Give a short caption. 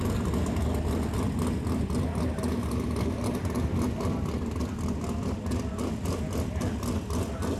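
Winged dirt-track sprint car engines running and revving.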